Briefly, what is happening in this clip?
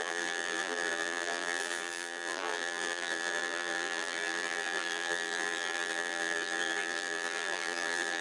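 A steady mechanical whine from a running machine.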